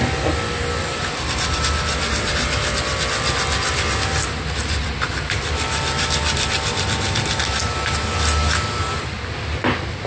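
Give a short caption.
Scraping and rubbing noise from desoldering work on a monitor's circuit board, over a steady low hum.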